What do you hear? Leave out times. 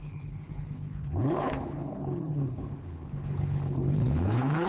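Twin-turbo V6 of a tuned Nissan GT-R R35 with a full Boostlogic exhaust and upgraded turbochargers, revving while stationary.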